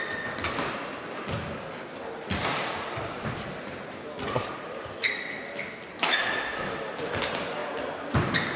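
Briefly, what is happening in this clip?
A long badminton rally.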